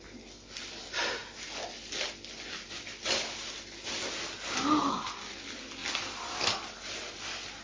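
Thin plastic shopping bag and clear plastic wrapping rustling and crinkling in quick irregular crackles as they are handled and pulled open.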